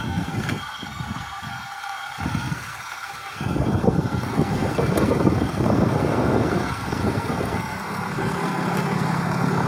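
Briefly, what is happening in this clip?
6.7-litre Cummins turbo-diesel inline-six of a 2019 RAM 5500 idling steadily, heard close with the hood open.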